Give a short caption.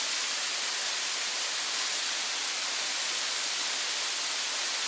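Waterfall in full flow pouring down a rock face into a pool: a steady, even hiss of falling water.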